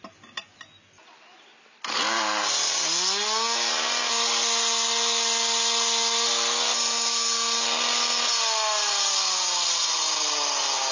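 A power tool motor starts about one and a half seconds in with a loud hiss. Its pitch rises quickly to full speed, holds steady for several seconds, then falls slowly as it winds down near the end.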